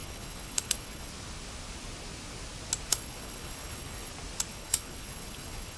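Computer mouse clicking: three quick pairs of clicks about two seconds apart, over faint room hiss.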